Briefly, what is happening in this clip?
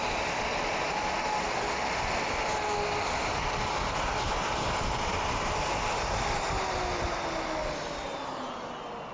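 Bosch plunge router spinning up and routing a bench dog hole through a template jig into a solid-core door: a steady motor whine over the rush of the vacuum drawing dust from the router.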